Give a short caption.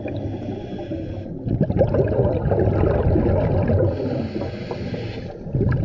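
Scuba regulator breathing heard underwater: a short hiss on each inhale.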